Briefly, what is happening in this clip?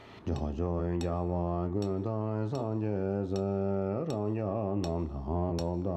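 A man chanting a Tibetan Buddhist prayer in a low, steady voice.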